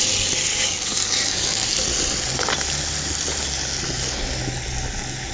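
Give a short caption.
Smoked back bacon sizzling in hot cooking oil in a frying pan on a propane camping stove.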